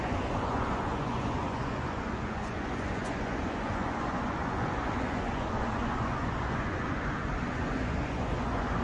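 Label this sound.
road traffic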